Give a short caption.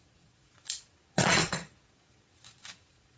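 Upholstery scissors snipping through polyester batting, with sharp clicks that fit a pneumatic staple gun tacking the batting down. The snips and clicks come irregularly throughout.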